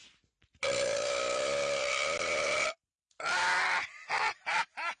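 A man's loud belch lasting about two seconds, then a shorter belch about half a second later and a few brief throat sounds near the end.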